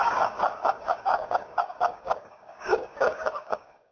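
Laughter after a joke, a quick run of ha-ha pulses fading away, with a short fresh burst of laughing about three seconds in.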